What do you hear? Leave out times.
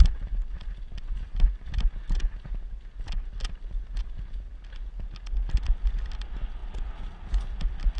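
Mountain bike descending rough forest singletrack at speed, heard from a camera on the rider: wind buffeting the microphone as a deep rumble, with the bike rattling and clattering over roots and rocks in frequent sharp knocks.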